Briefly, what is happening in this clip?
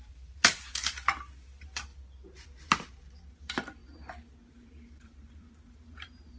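Hand tools knocking on wood while a broom is made.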